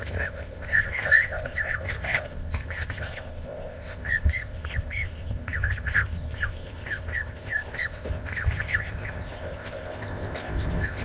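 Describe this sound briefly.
A flock of young Saxony and Muscovy ducks calling with short, high peeps.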